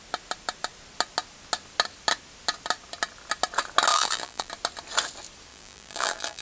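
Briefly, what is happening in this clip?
Hard candy drops rattling and sliding inside a Sakuma's Drops metal tin as it is tipped and turned in the hands, in short separate bursts.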